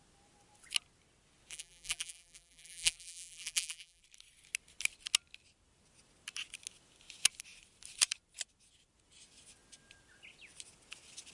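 Irregular sharp clicks and snaps, a dozen or more clustered between about a half and eight and a half seconds in, over a faint steady hiss.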